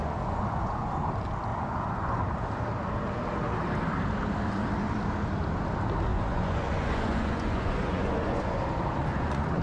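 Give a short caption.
Steady wind noise buffeting the microphone, a constant low rumble with a rushing hiss above it.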